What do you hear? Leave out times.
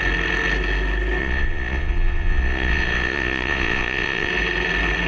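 Cruiser motorcycle riding at speed on a winding road: steady wind rush on the fork-mounted microphone over the engine's running note, the engine note shifting slightly as the rider works the throttle through the bends.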